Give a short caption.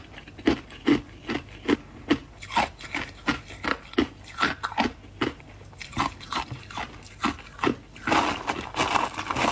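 Crushed hard ice being chewed with the mouth close to the microphone.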